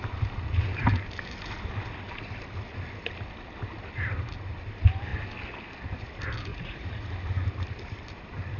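Whitewater rushing and splashing around a kayak, heard from a deck-mounted camera with low rumbling buffets on the microphone and a sharp knock about four and a half seconds in.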